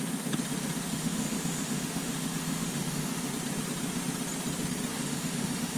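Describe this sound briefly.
Steady hum of a boat's motor running.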